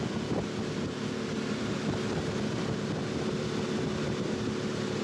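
Motorboat engine running at a steady pitch, with wind noise on the microphone.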